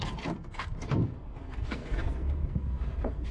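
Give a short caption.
Scattered clicks and knocks of small parts being handled, over a low steady rumble.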